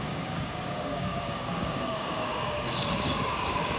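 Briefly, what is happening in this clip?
A Sydney Trains Waratah double-deck electric train rolls into the platform, its carriages rumbling past over the rails. A steady electric whine from the running gear sits over the rumble.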